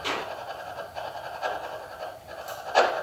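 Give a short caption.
Spirit box device hissing with faint radio static, broken by short irregular crackles and bursts.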